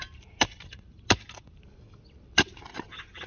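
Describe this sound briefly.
Steel shovel blade digging into stony soil, with irregular sharp clinks and scrapes as it strikes stones and scoops dirt.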